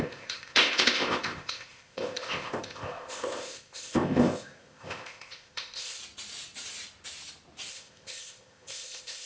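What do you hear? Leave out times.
Aerosol can of Mitchakuron adhesion primer hissing in many short bursts as it is sprayed onto bare cast-aluminium engine parts.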